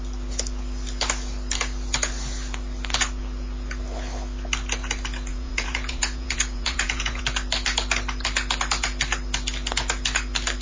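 Typing on a computer keyboard: scattered keystrokes at first, then a fast run of keys from about halfway through, over a steady low hum.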